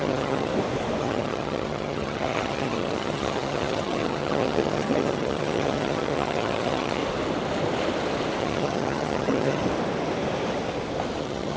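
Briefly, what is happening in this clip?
Rushing, splashing water from a large motor yacht's bow wash and the surrounding chop, with wind buffeting the microphone.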